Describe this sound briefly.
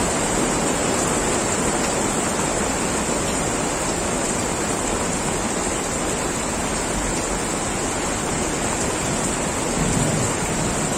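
Steady rain falling, an even hiss with a steady high-pitched band on top.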